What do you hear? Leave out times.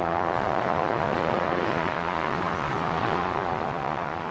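Boeing 747-8's four turbofan engines at climb power: steady, dense jet noise as the airliner climbs away after takeoff.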